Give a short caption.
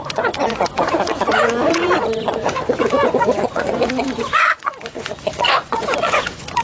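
A flock of chickens clucking continuously as they feed, with a rooster crowing among them. Many quick sharp taps of beaks pecking grain from a plastic trough.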